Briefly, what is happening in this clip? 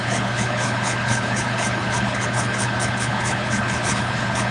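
A graphite pencil scratching across sketchbook paper in quick, repeated short strokes, hatching in a dog's fur.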